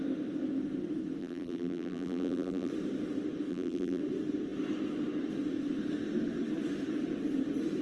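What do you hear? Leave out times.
Ice hockey rink ambience.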